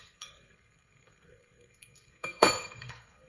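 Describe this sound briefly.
Metal spoon clinking against a ceramic rice bowl: a few faint ticks.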